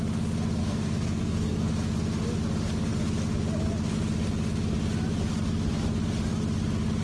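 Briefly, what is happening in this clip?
Riverboat engine running steadily at an even speed, with no change in pitch.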